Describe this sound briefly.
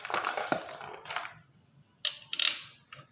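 Clicks, clinks and knocks of small metal and plastic parts being handled as a power sprayer's pump head is fitted back onto its engine.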